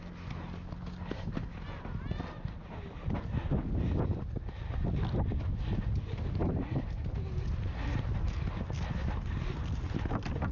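Horses galloping on turf, a rapid irregular run of hoofbeats that grows louder about three seconds in.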